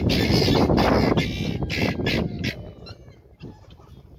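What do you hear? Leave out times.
Helmeted guinea fowl calling with harsh, rapidly repeated cries.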